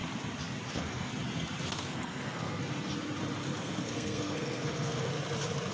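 A small engine running steadily at idle, with one sharp click about one and a half seconds in.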